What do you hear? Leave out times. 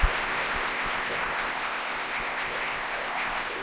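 Theatre audience applauding steadily and densely.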